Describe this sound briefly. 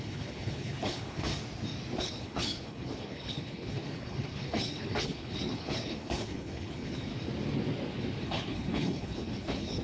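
South Western Railway passenger train running along the platform, a steady rumble of wheels on rails with irregular sharp clicks from the wheels over the track and a faint steady hum.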